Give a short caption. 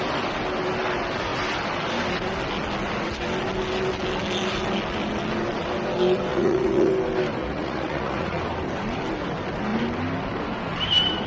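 Ford 5.0 fuel-injected V8 of a drift truck running hard under heavy wind rush on the microphone, its pitch rising and falling with the throttle while drifting.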